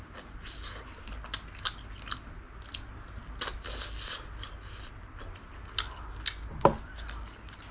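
A person chewing and eating spicy braised chicken close to the microphone: a run of short, irregular mouth clicks, with one louder sharp click about six and a half seconds in.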